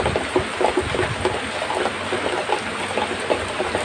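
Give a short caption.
Cow being milked by hand: jets of milk squirting into a plastic bucket partly full of milk, in a steady, rapid run of short spurts.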